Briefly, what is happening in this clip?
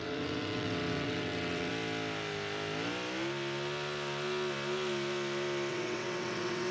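Pro Stock 4x4 pulling truck's big-block V8, running a single four-barrel carburettor, at full throttle dragging a weight-transfer sled.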